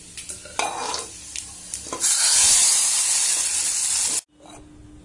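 Hot oil tempering of mustard seeds, onion, garlic and curry leaves hitting cooked dal, hissing loudly for about two seconds before cutting off suddenly. Before that there is lighter sizzling with a few clicks.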